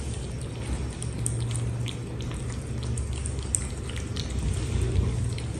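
Two kittens lapping and smacking a creamy food: faint, irregular wet clicks, several a second, over a low steady hum.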